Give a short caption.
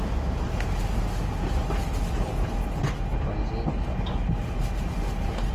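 N700S Shinkansen heard from inside the passenger car as it slows along the station platform.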